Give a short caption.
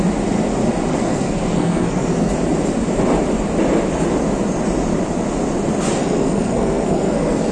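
Moskva-2020 metro train running between stations, heard from inside the car: a steady rumble of wheels on rails, with a few sharp clicks scattered through it and the noise growing slightly louder.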